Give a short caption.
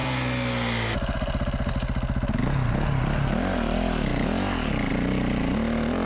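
KTM EXC 450 single-cylinder four-stroke enduro engine running hard under load on a steep hill climb.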